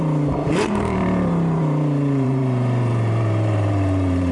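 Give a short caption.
Audi R8 V10 FSI engine through an aftermarket exhaust with valve flaps, heard at the tailpipe on the move.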